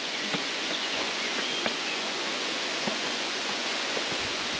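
Steady rush of water from a waterfall, an even hiss that holds at one level throughout.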